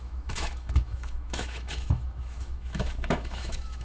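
Trading card packs being taken out of an open cardboard hobby box and set down on the table: a string of irregular taps, clicks and light rustles over a steady low hum.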